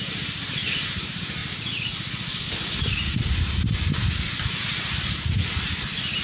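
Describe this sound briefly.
Steady hiss of a weed-spraying lance fed by a motorized power sprayer.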